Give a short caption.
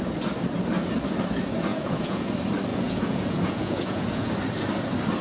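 Steam-hauled railway carriages rolling along the track: a steady rumble of wheels on rail, with sharp clicks as the wheels cross rail joints.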